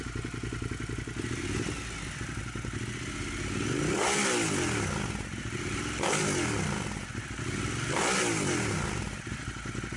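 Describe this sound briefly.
Ducati Monster 1200's L-twin engine with Termignoni slip-on exhausts idling, blipped again and again so the revs rise and fall sharply, in two runs of four or five blips each.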